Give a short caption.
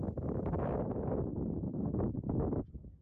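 Wind buffeting a phone's microphone.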